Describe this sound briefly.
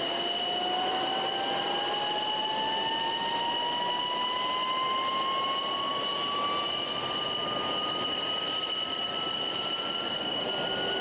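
MiG-29 jet engine starting.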